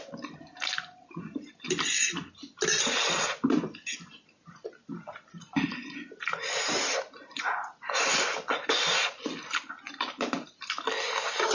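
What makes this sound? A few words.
slurping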